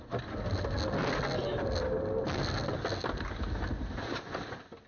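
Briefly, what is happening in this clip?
Car crash on a dashcam: low driving rumble.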